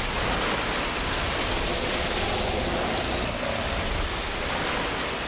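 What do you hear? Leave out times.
Heavy, sustained rush of churning, splashing lake water as a giant ape's hand plunges into it, with a deep rumble underneath.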